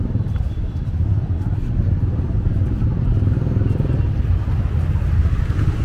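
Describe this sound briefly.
Road traffic with motorcycles and scooters passing.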